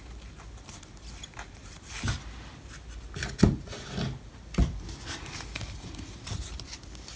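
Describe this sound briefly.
Topps baseball cards being flipped through by hand: faint sliding and rustling of card stock.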